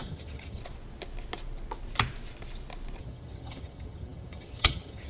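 Uno playing cards being flipped through by hand, sliding against one another with faint rustling and a few sharp card snaps. The loudest snap comes about two seconds in.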